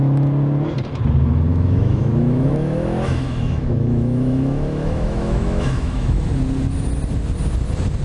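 Subaru WRX STI's turbocharged 2.5-litre flat-four, fitted with a Cobb intake and Accessport tune, accelerating through the gears: the engine note holds, then climbs twice, with a short rush of air from the bypass valve at the shift about three and a half seconds in. The turbo is making only about 15 psi of boost instead of the 18 it should.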